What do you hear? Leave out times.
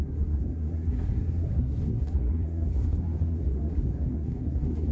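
Car driving with a steady low rumble of engine and road noise.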